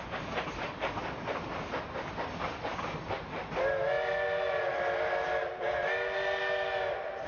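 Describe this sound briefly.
Steam locomotive working hard pulling a narrow-gauge passenger train: rapid exhaust beats mixed with wheels clicking over the rail joints, heard from a car in the train.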